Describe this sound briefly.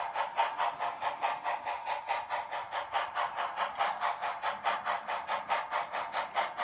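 Model train running along its track.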